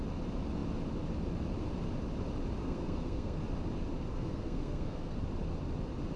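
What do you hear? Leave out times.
Steady rumble of a Fiat van's engine and tyres driving slowly on a snow-covered road, heard from inside the cab.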